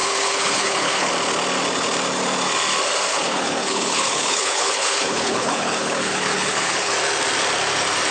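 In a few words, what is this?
reciprocating saw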